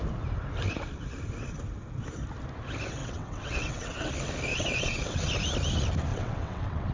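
RC monster truck's motor and drivetrain whining in bursts, the pitch rising and falling as the throttle is worked, with a longer run of whine from about three and a half seconds in. Tyres scrabble over loose gravel underneath.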